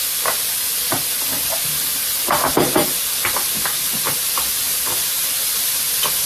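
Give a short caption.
Pork belly and beef sizzling on an electric tabletop teppanyaki grill plate, with a steady hiss and scattered sharp pops of spitting fat.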